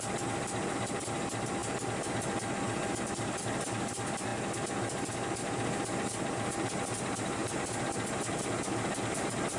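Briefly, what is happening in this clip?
Engine of a railway work train running steadily at idle: a constant hum with a thin steady whine over it.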